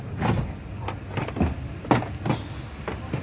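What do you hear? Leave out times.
Plastic retaining clips of a first-generation Chevrolet Aveo's interior door trim panel snapping loose as the panel is pulled off the door: a series of separate sharp clicks and knocks.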